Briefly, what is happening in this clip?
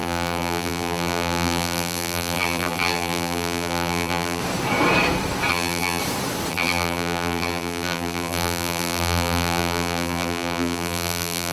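Storm wind on the microphone and heavy seas breaking around a trawler's bow, a steady rushing noise.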